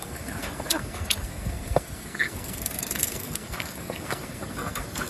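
Ducks splashing and dabbling in a shallow plastic tub of water, a patter of short splashes and bill clicks, with a few soft duck calls.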